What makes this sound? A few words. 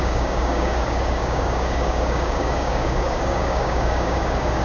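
background noise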